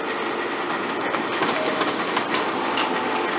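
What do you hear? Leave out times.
Kyocera laser multifunction printer running a print job: a steady whir of its motors and rollers, with scattered clicks and ticks as paper feeds through and out to the tray.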